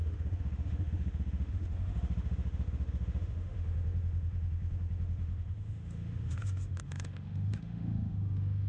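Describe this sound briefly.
Side-by-side UTV engines running, a loud steady low drone.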